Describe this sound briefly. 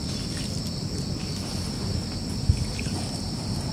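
Steady chorus of crickets, a continuous high trill.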